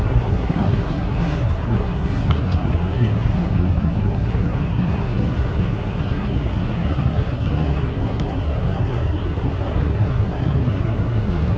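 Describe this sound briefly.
Steady low background rumble with a hum, like distant traffic or a running motor.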